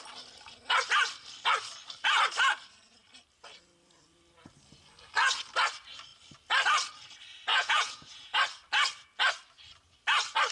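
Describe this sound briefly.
Two Pungsan dogs quarrelling face to face, barking and yapping at each other in quick volleys.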